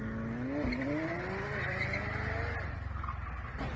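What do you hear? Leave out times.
A sports car's engine idling low.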